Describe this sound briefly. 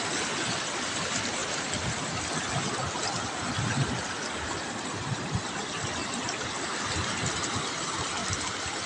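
Surf breaking and washing up the sand: a steady rushing noise, with irregular low rumbles.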